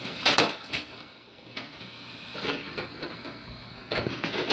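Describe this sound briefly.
Carrom Super Stick dome hockey table in play: sharp plastic clacks and rattles in irregular flurries as the control rods are pushed and spun and the puck strikes the players and boards.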